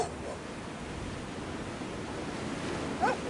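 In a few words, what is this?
dog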